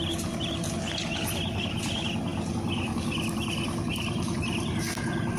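Outdoor ambience: a steady low rumble under a rhythmic high chirping that repeats about three times a second, with one sharp click about four and a half seconds in.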